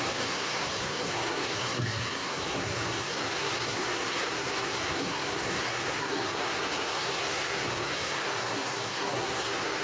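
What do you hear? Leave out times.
High-velocity dog grooming dryer blowing air steadily through its hose onto a chow chow's coat.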